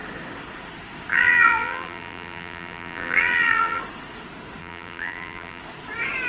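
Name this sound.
cat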